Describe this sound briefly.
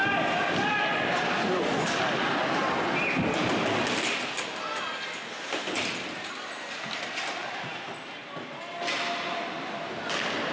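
Ice hockey game in an indoor rink: indistinct voices of spectators talking and calling out, with sharp thuds and slams of the puck and players hitting the boards several times.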